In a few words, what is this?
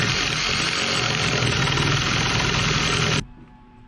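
circular saw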